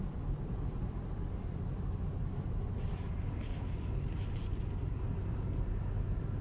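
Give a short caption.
Steady low rumble of tyre and engine noise inside a car's cabin while cruising on a motorway.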